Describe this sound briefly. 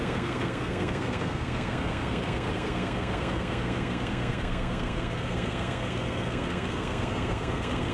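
Massey Ferguson 87 combine harvester running steadily while harvesting barley: a constant engine note under the dense noise of the cutting and threshing mechanism at work.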